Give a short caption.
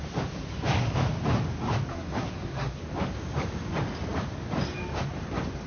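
A train of railway wagons rolling along the track.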